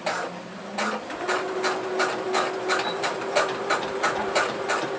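Electric sewing machine stitching slowly, about three stitches a second, with a steady motor hum that sets in after about a second and a half, as it sews a zipper into fabric.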